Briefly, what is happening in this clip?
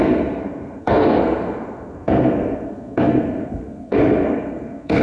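Hammer blows tapping a frozen cylinder sleeve, chilled so it shrinks for its tight fit, down into the bore of a six-cylinder diesel engine block.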